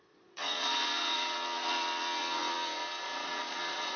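Electric motor of a workshop bench machine cutting in abruptly about half a second in and running with a steady whir and whine.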